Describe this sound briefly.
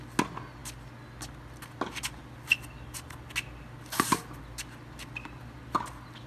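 Tennis rally on a hard court: sharp pops of racket strikes and ball bounces, about a dozen at irregular intervals.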